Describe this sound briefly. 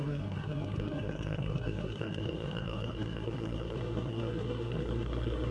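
A motor vehicle engine running at low revs.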